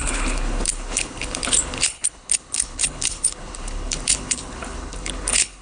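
Metal keys clicking and jangling on a keyring as a key is tried in a euro cylinder lock, a string of sharp irregular clicks. The key does not work in the lock.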